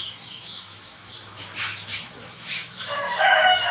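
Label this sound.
animal call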